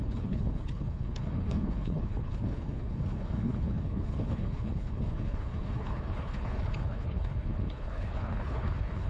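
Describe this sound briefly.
Steady low rumble of a bicycle ride on a city street, picked up by a camera riding along on the bike: tyre and wind noise with scattered light clicks and rattles, and car traffic around.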